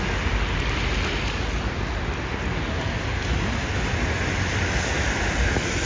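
Steady city street ambience: a constant rushing noise over a low rumble of traffic, with wind on the microphone.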